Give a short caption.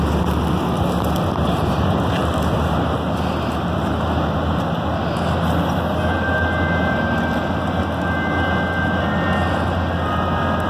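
Steady outdoor background noise beside a stream.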